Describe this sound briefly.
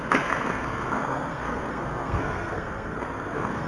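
Ice hockey rink noise picked up by an action camera: a steady rushing hiss, broken by a few sharp knocks.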